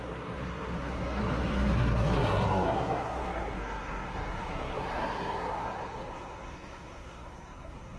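A motor vehicle driving past on the road: its engine note gets louder, peaks about two seconds in and drops in pitch as it goes by, leaving tyre and road noise that fades away.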